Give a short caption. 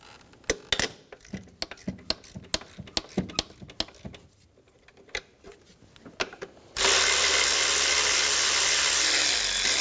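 A hand ratchet clicks in short runs as the throttle body's 12mm bolts are loosened.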